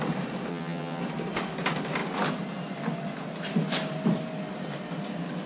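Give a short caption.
An up-and-over garage door opening.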